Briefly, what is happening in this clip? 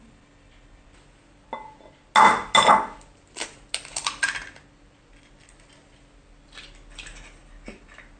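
Eggs knocked against a white ceramic bowl and cracked into it.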